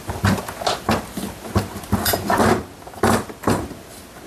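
Scattered clicks and light knocks of hands handling servos and parts on a metal robot arm frame, with a few sharper knocks about two and three seconds in.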